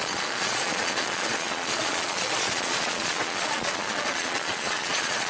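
Heavy rain pouring onto a wet road, a steady crackling hiss.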